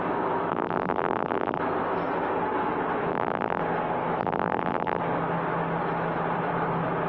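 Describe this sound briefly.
Metal-turning engine lathe running steadily, its spindle and gear train giving a loud hum with several steady tones.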